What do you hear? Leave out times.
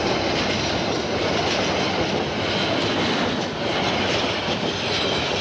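Diesel-hauled Bangladesh Railway intercity express train passing at speed.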